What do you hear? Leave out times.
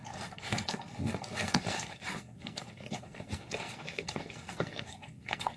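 A large dog eating a meal of chicken, rice, beans and tendons from a plastic tub: wet chewing and lapping with many irregular clicks and knocks of muzzle and teeth against the plastic.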